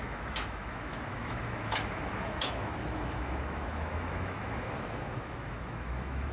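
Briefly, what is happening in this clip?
A few sharp metallic clunks and clicks from a trailer's fittings being handled.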